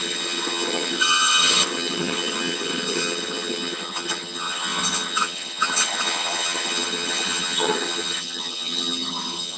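Scattered light metallic clicks and clinks of hand tools and parts on a Royal Enfield Bullet's crankcase as it is being stripped. A short, loud beep sounds about a second in and lasts about half a second.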